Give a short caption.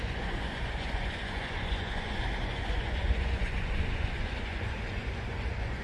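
Steady outdoor background noise.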